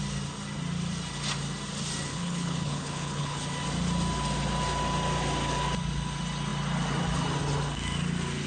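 AS Motor 901 walk-behind flail mower's engine running steadily under load as it cuts long grass, with a faint high whine that is strongest in the middle.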